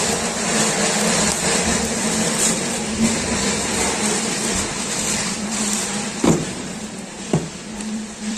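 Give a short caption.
Plastic courier mailer rustling and crinkling as it is torn open and a shoe box is pulled out of it, over a steady low hum.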